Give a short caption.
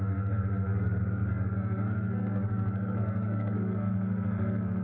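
Quadcopter drone's electric motors and propellers, picked up by its onboard camera: a steady drone with a higher whine that wavers slightly in pitch as the copter adjusts its flight.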